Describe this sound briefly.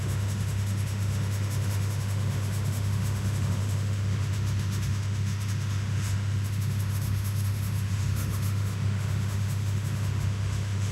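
Wooden graphite pencil scratching and shading on paper in short, soft strokes.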